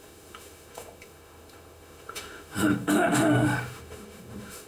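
A man makes one loud, throaty vocal sound, about a second long, roughly three seconds in. Before and after it there are only a few faint ticks.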